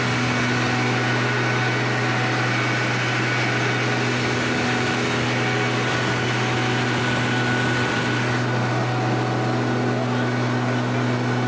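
Greaves Cotton 500 kVA twelve-cylinder diesel generator set running steadily at constant speed: a loud, even drone with a few steady whining tones above it.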